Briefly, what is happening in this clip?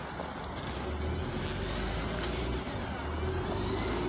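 LiAZ 5292.67 city bus with its YaMZ-53624 engine accelerating as it drives away.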